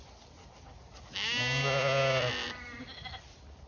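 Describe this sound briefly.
Zwartbles sheep bleating.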